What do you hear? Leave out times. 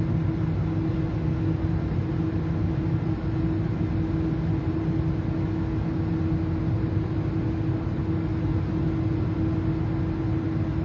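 Ship engines and machinery running with a steady low drone and a constant hum on one pitch.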